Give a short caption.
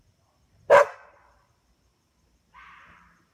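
A dog barking at a fox.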